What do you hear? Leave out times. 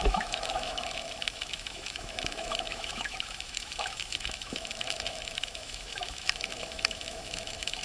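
Water sloshing and gurgling, heard muffled from underwater through the camera's housing, with many small scattered clicks and a few louder swells.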